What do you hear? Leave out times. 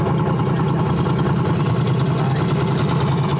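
Single-turbo 8.2-deck small-block Ford V8 in a 1994 Mustang GT idling loudly and steadily.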